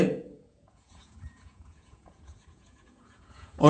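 Felt-tip marker writing on a whiteboard: faint scratches and light squeaks of the tip as a few words are written.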